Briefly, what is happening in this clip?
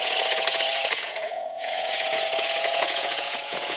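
Toy RC stunt car driving over rough asphalt: its electric drive motors whine steadily while the chunky plastic wheels grind and rattle on the road surface.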